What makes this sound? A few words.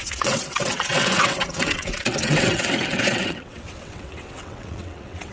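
ammunition belt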